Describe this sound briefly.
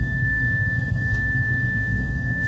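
Handheld meditation chime, struck just before, ringing on as one clear high tone that fades slowly.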